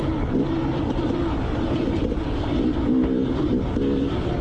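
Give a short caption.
KTM two-stroke enduro motorcycle engine being ridden hard, its revs rising and falling continuously.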